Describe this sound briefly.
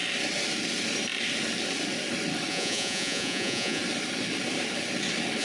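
A faint steady hum in a quiet room.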